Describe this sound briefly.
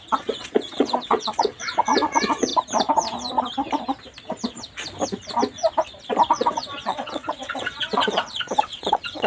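Chickens clucking continuously in short, repeated calls, with a rapid stream of high, thin peeps from chicks under the sitting hens.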